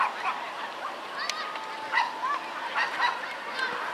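Young footballers' voices calling out across the pitch: short, high-pitched shouts and calls, scattered throughout, with a few sharp knocks in between.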